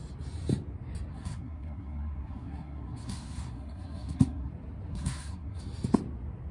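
Plastic bottle of white school glue squeezed hard, its nozzle letting out several short hisses of air with a few brief squeaks: the glue is slow to come out of the bottle.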